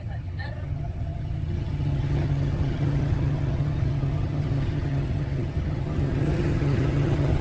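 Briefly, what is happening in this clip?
Truck engine running steadily as heard from inside the cab on a rough road.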